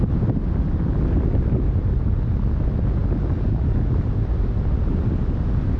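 Wind buffeting the microphone over open sea, a steady low rumble, with the wash of choppy waves under it.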